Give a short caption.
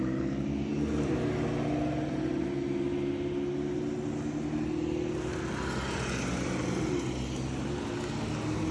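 Supercar engine revving.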